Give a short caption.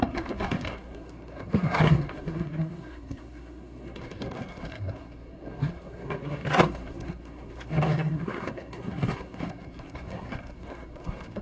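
JCB backhoe loader's diesel engine running steadily while the steel bucket digs and scrapes around a large boulder, with repeated clanks and scraping of metal on rock and soil.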